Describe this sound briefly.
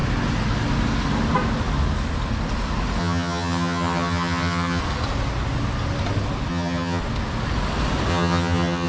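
City street traffic: car and truck engines running and passing close by, making a steady low rumble.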